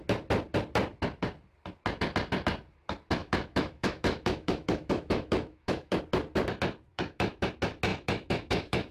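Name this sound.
hammer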